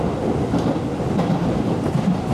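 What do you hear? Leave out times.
Electric local train running along the track, heard from inside the leading car: a steady rumble of wheels on rail with scattered clicks over the rail joints.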